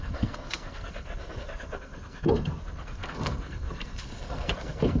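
A dog panting in quick, steady breaths, broken by sharp knocks: one about halfway through and two close together near the end.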